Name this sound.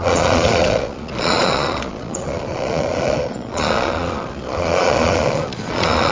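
breathing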